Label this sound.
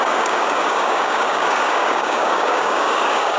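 pliers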